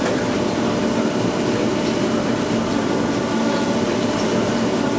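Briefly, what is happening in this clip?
DKP6 double-blade circular sawmill running: a steady mechanical hum with several held tones that does not change in level.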